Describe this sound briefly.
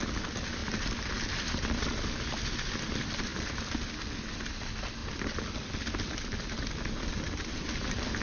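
Fezzari Cascade Peak mountain bike's tyres rolling fast over a dirt trail thick with dry fallen leaves: a steady rush of many small crunches and crackles.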